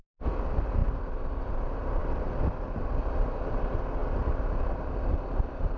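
Harley-Davidson Pan America's V-twin running at highway speed, heard under steady wind rush and buffeting on the camera microphone. The sound cuts out completely for a moment just after the start, then carries on unchanged.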